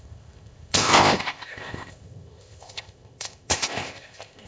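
Shotgun shots fired at flying ducks: one loud blast about a second in, then two sharper reports close together about two and a half seconds later.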